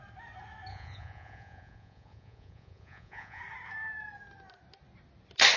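A rooster crowing twice in the background, then a single sharp rifle shot near the end, the loudest sound.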